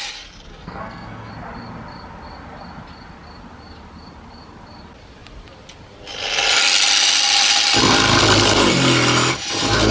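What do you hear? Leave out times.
Angle grinder driving a reciprocating chisel attachment, the chisel chopping into a wooden beam and paring off shavings.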